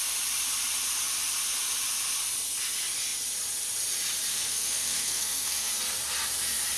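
CNC plasma cutter torch hissing steadily with air rushing through its nozzle.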